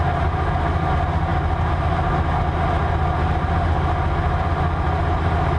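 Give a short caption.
Single-engine light aircraft's piston engine and propeller running steadily at cruise power, a constant drone heard inside the cockpit.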